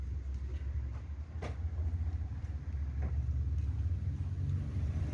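Steady low engine rumble, growing slightly louder, with a few faint clicks.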